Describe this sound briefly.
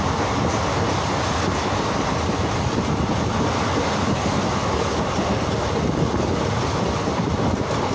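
Passenger coach of an express train running through a station, with a steady loud rumble and rattle of wheels on the rails, heard at an open door or window.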